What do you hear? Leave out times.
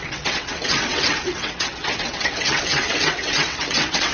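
Metal coins clattering and clinking inside a coin pusher arcade machine as coins are dropped in and the sliding shelves shove the coin piles. Many quick small clicks, over a faint steady hum from the machine.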